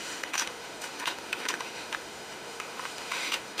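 Small, sharp clicks of dry bone tapping against bone, irregular and about eight in all, as a loose, unfused plate of a white-tailed deer skull is fitted back into place.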